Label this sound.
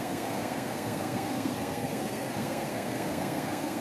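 river water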